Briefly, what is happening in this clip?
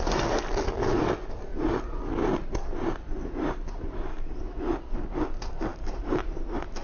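Crunching and biting of chunks of frozen purple crushed ice, close to the microphone: a dense run of crisp crackles and cracks.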